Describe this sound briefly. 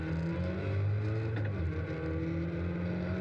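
Rally car engine heard from inside the cabin under hard acceleration. The pitch climbs and drops back again and again as it is shifted through the gears.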